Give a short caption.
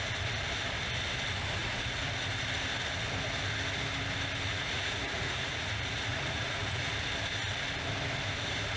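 Sport motorcycle cruising steadily at highway speed: a constant rush of wind and road noise over a faint, steady engine drone.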